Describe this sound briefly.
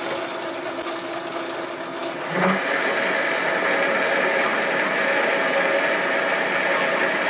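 Logan metal lathe running steadily with a constant whine, a four-jaw chuck spinning on its spindle.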